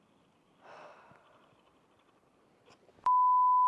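A single steady 1 kHz censor bleep starts abruptly about three seconds in and holds at one pitch, masking an angry word from the angler after losing a fish. Before it there is only a faint breath.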